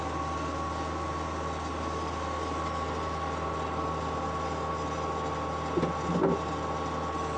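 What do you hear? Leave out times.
Yanmar compact tractor's diesel engine and backhoe hydraulics running steadily, with a steady high whine over the engine's hum.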